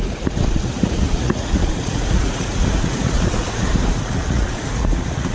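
Low, uneven rumble of wind and handling noise on a GoPro clipped to a backpack chest strap, jolted with each step, over the steady rush of a creek running alongside. A few faint clicks sound now and then.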